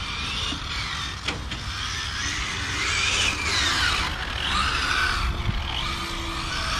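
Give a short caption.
Several 1/8-scale electric RC GT cars racing, their brushless motors whining, rising and falling in pitch as they accelerate, brake and pass, with several whines overlapping, over a low rumble.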